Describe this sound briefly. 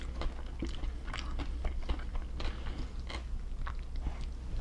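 A person biting and chewing mouthfuls of ground-beef and shredded-lettuce casserole: many short, irregular clicks.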